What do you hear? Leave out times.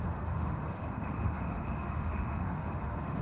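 Open-air ballpark ambience.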